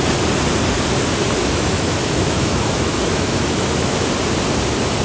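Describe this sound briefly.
Waterfall in full flow, white water cascading over rock steps.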